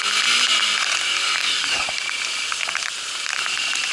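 Rain striking the camera housing in an irregular spatter of sharp ticks and crackles over a steady hiss of rain and spray off the wet road.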